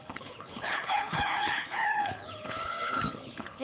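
Roosters crowing, several long calls overlapping one another, with a few soft footsteps on dirt.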